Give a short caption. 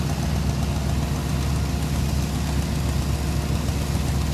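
An engine running at a steady idle, a low even hum with a faint steady whine above it.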